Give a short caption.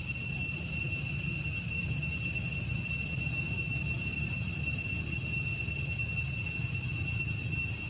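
Steady, high-pitched insect drone in two even tones, unchanging throughout, over a constant low rumble.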